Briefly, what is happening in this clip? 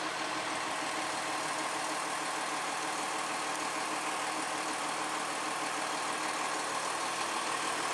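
Fire engine's diesel engine idling steadily, a constant rumbling hum close by.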